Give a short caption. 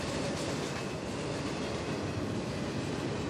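Double-stack intermodal well cars rolling past, a steady rumble of steel wheels on rail with light clicking from the trucks.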